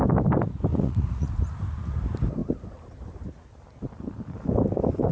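Wind buffeting the phone's microphone in irregular gusts. It is loud at first, drops to a lull around the middle, then gusts up again near the end.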